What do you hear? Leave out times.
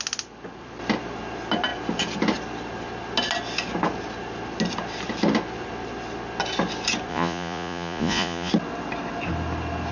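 A wooden spoon clinking and scraping against a glass bowl in many short, irregular knocks as diced peaches are tossed with sugar.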